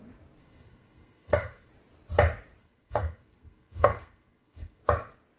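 Kitchen knife slicing through a tomato and striking a wooden cutting board: five firm cuts under a second apart, starting about one and a half seconds in, with a couple of lighter taps near the end.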